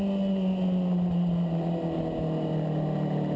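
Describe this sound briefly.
Mini stock race car's engine heard from inside the cockpit, running hard at high revs.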